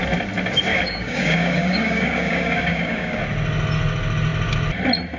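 Rock bouncer race buggy's engine running loudly at the start line, its pitch wavering and shifting a little with the throttle.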